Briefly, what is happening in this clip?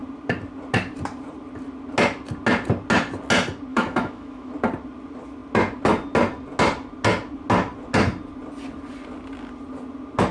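Mallet tapping the Freelander 2 rear differential's crown wheel carrier housing home into the casing: dozens of sharp knocks, mostly in quick runs of two to six with short pauses between, over a steady low background hum.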